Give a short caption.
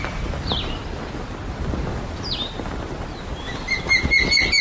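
Ospreys calling: short high whistled chirps.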